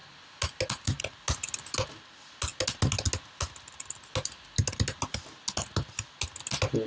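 Typing on a computer keyboard: irregular key clicks in quick runs of several a second, beginning after a short pause.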